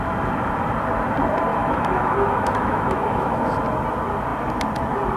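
Steady outdoor background rumble with a faint held hum and a few light clicks.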